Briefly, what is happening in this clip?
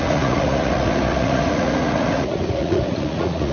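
Potato processing machinery running steadily, with a low motor hum.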